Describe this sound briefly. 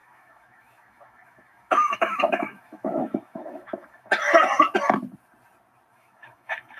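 A person coughing in two loud fits.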